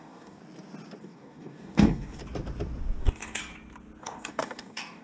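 Minivan door handled and shut: a rumbling thud about two seconds in ending in a sharp slam, followed by scattered clicks and knocks.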